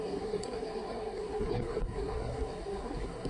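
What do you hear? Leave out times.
Underwater recording: a steady mechanical hum carried through the water.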